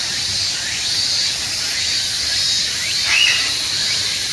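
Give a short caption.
Steady high-pitched hiss with a faint regular pulsing, through which a few short chirps come and go.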